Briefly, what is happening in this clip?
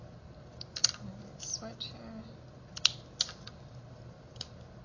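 Soft scratching of a Sharpie permanent marker tracing lines on paper, over a steady low hum.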